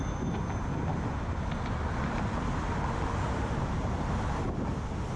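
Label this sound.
bicycle bell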